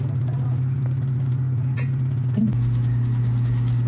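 Flour being sifted through a metal mesh sieve over a stainless steel bowl: faint rustling and scraping of the mesh, with a sharp tap about two seconds in. Under it runs a steady low hum.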